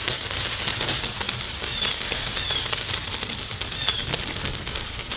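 Rice vermicelli frying in oil in a wok, a steady sizzle with fine crackling, as one side is pan-fried to brown.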